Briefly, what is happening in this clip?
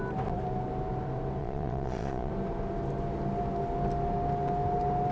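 Honda Civic Type R's turbocharged 2.0-litre four-cylinder engine at full throttle, heard inside the cabin over road noise.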